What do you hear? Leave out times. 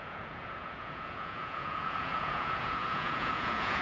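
A DB Class 115 (ex-E10) electric locomotive hauling an InterCity train of passenger coaches passes by. The sound grows steadily louder as it approaches, with a brief steady whine just before the loudest part.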